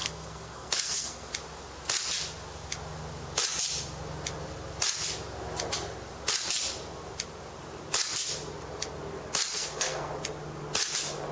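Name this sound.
airsoft pistol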